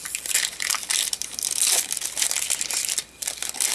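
Foil Yu-Gi-Oh booster pack wrapper crinkling and crackling as it is handled, in irregular rustles that grow quieter about three seconds in.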